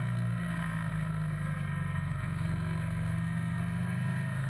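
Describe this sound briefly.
Motorcycle engine running under way, loud and close. Its pitch rises and falls in steps several times as the throttle is opened and closed.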